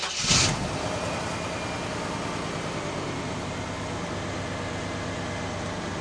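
1995 GMC Yukon's engine cranking rapidly for about a second, catching with a loud surge, then idling steadily. It is being run with the radiator freshly filled, so that the coolant circulates and the air is pushed out of the cooling system.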